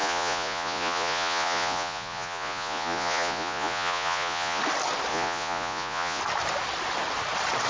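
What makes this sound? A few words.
sea waves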